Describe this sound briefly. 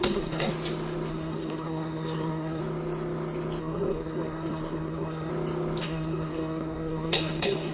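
Eating at a table: scattered sharp clicks and taps on plates and hands picking up food, with chewing noises, over a steady low hum.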